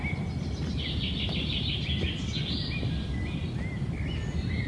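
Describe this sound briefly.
Songbirds singing and chirping over a steady low rumble.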